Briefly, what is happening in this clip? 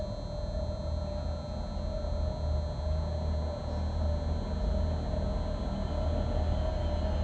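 A low, steady rumbling drone with a held mid-pitched tone over it, slowly growing louder.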